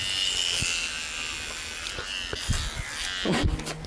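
Electric hair clippers buzzing steadily as they cut through hair, with a few soft knocks of handling. The buzzing eases off near the end, and a sharper thump comes just before the end.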